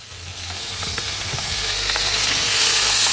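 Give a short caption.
A whole chicken sizzling as it browns in hot butter and a little oil in a large pot.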